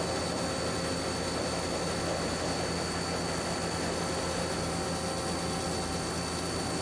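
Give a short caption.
Mazak Integrex twin-spindle CNC mill-turn machine running through its machining cycle, the spindle turning the part: a loud, steady machine hum with several high steady whines above it.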